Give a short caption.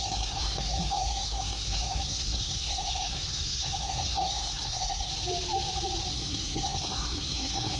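Outdoor ambience: a steady high insect drone with an animal calling in a continuous run of short, mid-pitched notes.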